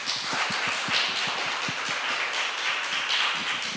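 Audience applauding: a steady patter of many hands clapping, which dies away at the end.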